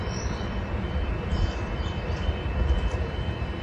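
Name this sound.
ambient rumble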